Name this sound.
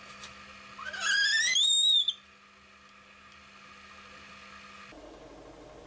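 voice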